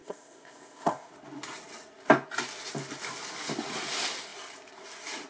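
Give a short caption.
Cardboard shoe box being handled: a knock as the lid opens, a louder knock.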